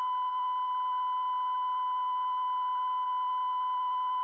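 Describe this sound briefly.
Continuous test tone broadcast with the UEIT television test card: a single high-pitched tone held at one steady pitch and level without a break.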